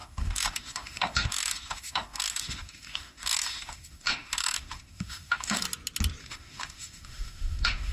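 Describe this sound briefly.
Hand ratchet clicking in short, irregular runs of strokes while tightening the new starter's mounting nut by hand.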